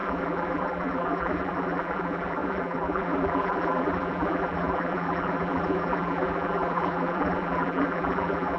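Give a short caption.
Avrocar VZ-9 hovering in ground effect.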